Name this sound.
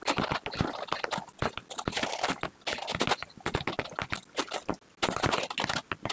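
touchscreen taps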